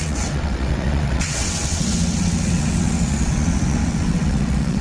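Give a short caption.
Diesel passenger locomotive running alongside a platform with a steady low rumble and hum.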